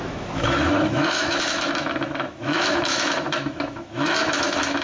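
Jaguar F-Type's engine revved in three short blips, each rise followed by a rapid run of crackles and pops from the exhaust.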